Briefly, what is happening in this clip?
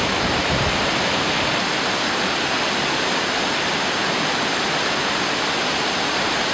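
Waterfalls pouring over karst rock into pools below: a steady, loud rush of falling water.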